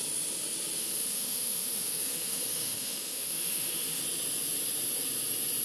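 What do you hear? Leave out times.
Nilfisk ES400XLP self-contained carpet extractor running steadily as it is pushed across carpet, its vacuum motor giving a loud, even rush with a steady high whine.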